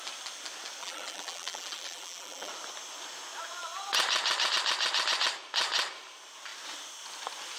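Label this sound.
airsoft gun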